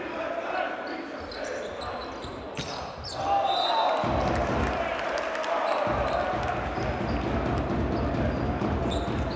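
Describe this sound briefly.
Volleyball rally in an indoor sports hall.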